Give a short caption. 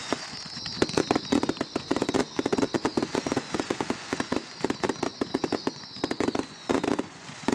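Fireworks barrage.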